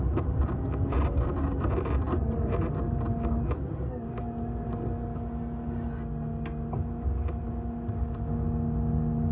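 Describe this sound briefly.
Hydraulic excavator running, its engine and hydraulics giving a steady whine as the boom and bucket swing.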